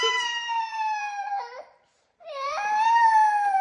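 A toddler wailing in two long, drawn-out cries: the first breaks off about two seconds in, and the second starts a moment later.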